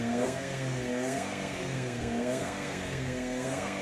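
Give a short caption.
Alfa Romeo 156's 2.5-litre Busso V6 being revved in place, again and again, its pitch rising and falling with each blip of the throttle.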